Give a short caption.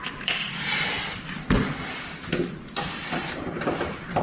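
Snap-ring pliers and a snap ring being worked at a mower gearbox's blade shaft: faint scattered metal clicks and taps, with a few sharper clicks.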